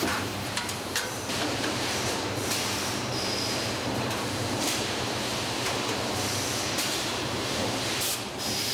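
Car-body welding shop floor noise: a steady machinery hum with short air hisses and a few sharp clicks, the loudest of them about a second in and around eight and a half seconds in.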